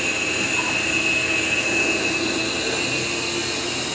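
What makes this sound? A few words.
hum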